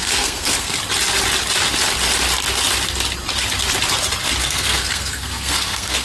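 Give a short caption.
Plastic bag of dry farfalle pasta crinkling as it is handled and tipped into a pot of boiling water, with many small crackles and clicks over a steady hiss.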